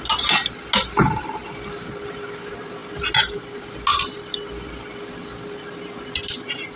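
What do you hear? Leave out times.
Boiled chicken pieces being set one by one into a nonstick pan: scattered, irregular clicks and light knocks of handling against the pan.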